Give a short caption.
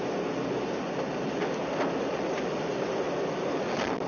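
Bushfire burnover engulfing a stopped fire truck.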